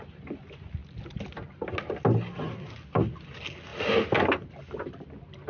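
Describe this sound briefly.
Gill net being handled over the side of a small boat: nylon mesh rustling and plastic floats knocking against the hull, in many short irregular knocks.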